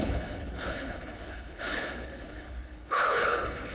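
Heavy, gasping breaths of a man winded by back-to-back exercise as he pauses between lateral jumps, the loudest breath a little after three seconds in.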